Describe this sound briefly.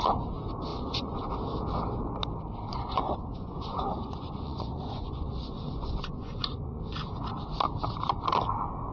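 Steady road and engine noise of a car being driven.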